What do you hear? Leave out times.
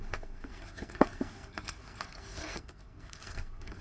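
Foil trading-card pack wrappers being torn open and crinkled by hand, with small clicks and the rustle of cards being handled.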